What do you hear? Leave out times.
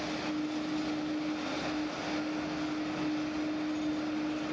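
Airbus A300-600R's twin turbofan jet engines running at low taxi thrust as the airliner taxis.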